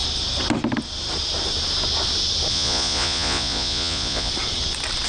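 Steady high-pitched drone of insects. About a second in comes a short plastic clatter as the scarifier's grass-collection bin is unlatched and lifted off, with a couple of lighter clicks near the end.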